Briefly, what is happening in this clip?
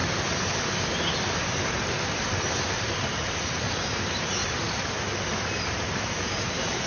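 A steady, even rushing noise.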